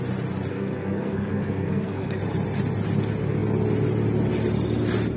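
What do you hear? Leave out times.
Steady engine drone with a low, even pitch, growing slowly louder.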